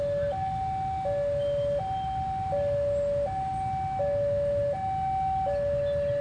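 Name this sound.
crossing alarm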